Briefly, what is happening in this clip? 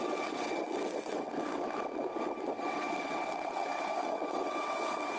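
Air ambulance helicopter running on the ground with rotors turning: a steady turbine whine over the rotor noise.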